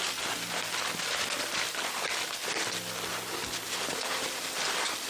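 Blue paper shop towel wiping and buffing the hard, glossy fiberglass-resin finish of a carved wooden paddle: a quick, uneven run of rubs and scuffs, with two sharper scuffs a little before the middle.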